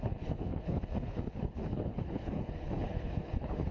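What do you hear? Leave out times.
Wind rushing steadily over the microphone of a touring motorcycle riding at road speed, with the engine's faint drifting hum beneath it.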